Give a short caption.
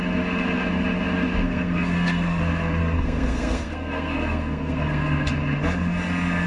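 Honda Civic FD2 race car's four-cylinder engine heard from inside the cabin, running hard at high revs, the pitch climbing and falling again and again as the driver shifts gears.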